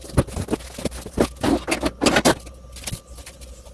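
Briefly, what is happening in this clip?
Dishes and utensils clinking and clattering in a kitchen sink during washing up.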